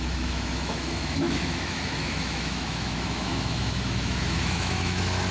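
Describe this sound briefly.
Road traffic.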